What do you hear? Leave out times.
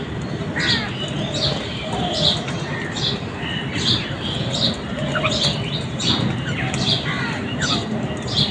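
House crows calling amid a constant chatter of short chirps from a flock of mynas.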